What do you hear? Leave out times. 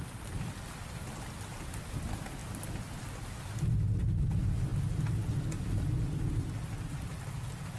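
Thunderstorm: steady rain with deep thunder rumbles.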